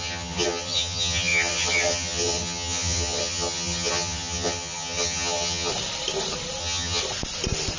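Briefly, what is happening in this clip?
Chowmein noodles and vegetables sizzling in a wok as a metal spatula stirs and scrapes through them.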